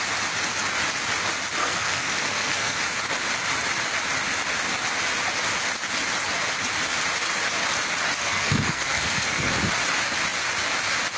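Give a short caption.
Hailstorm: hail and heavy rain driven by strong wind onto a street, a steady dense hiss, with a couple of dull low bumps late on.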